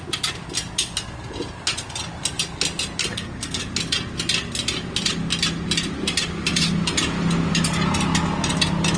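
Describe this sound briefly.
Loose steel motorcycle spokes clinking and ticking against each other and against the hub and rim as they are laced in, a rapid run of short metallic clicks over a low hum.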